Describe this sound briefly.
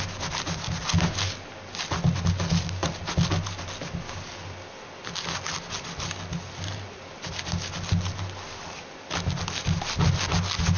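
Very long stiletto nails scratching and raking through hair on a scalp, close to the microphone: a dense, scratchy crackle that comes in busier spells with quieter stretches between.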